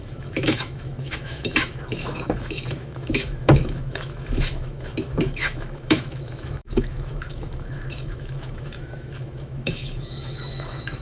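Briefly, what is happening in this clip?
Mealtime sounds: a fork clinking and scraping on plates and fingers working through fried rice on a plate, as noodles and rice are eaten, in many short irregular clicks over a steady low hum.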